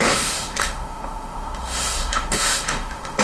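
Mostly quiet, with a few light clicks and one sharper tap about three-quarters of half a second in: a straight razor being handled while it is rinsed after honing on a water stone.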